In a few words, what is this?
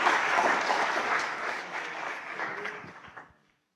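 audience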